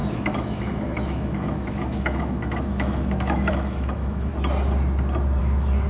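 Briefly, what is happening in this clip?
Old metal lathe's mechanism ticking and clicking irregularly over a low steady hum.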